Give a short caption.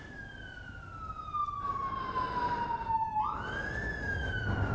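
Emergency vehicle siren wailing.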